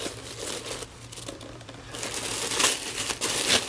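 Black tissue paper crinkling and rustling as hands pull it open inside a packing box, getting louder about halfway through.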